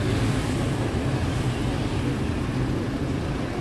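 Steady road traffic rumble, the low drone of passing vehicles' engines and tyres.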